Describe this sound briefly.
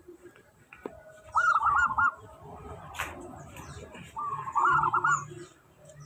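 Zebra doves (perkutut) cooing.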